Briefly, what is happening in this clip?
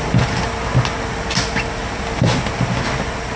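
Small craft scissors snipping strips of foam tape, with scattered sharp clicks and taps as the tape and card are handled on the desk.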